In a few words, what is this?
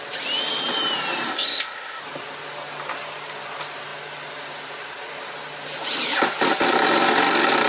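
cordless drill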